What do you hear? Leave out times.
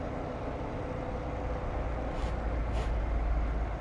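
Steady road and traffic noise heard from a moving vehicle: a low rumble of engines and tyres.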